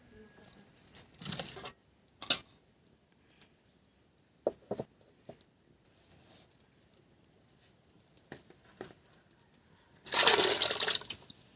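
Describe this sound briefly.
A few faint scattered knocks.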